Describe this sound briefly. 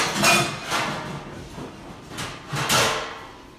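Wooden chopping board knocking and clattering as it is taken out and carried over.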